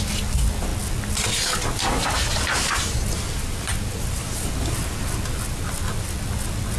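Sheets of paper being moved and laid down on a desk: light rustles and soft scrapes, with a sharp tick about three and a half seconds in. Under it runs a steady low hum.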